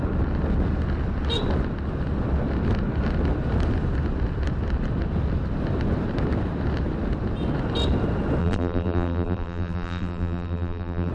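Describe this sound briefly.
Car interior road noise while driving.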